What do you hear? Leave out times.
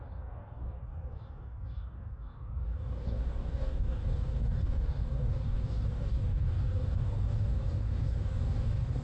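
A diesel train approaching and passing a level crossing.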